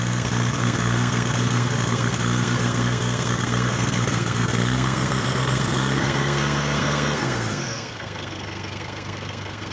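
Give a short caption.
Nissan TD27 four-cylinder diesel in a Range Rover Classic, running a little rough on black diesel on its first start of the day.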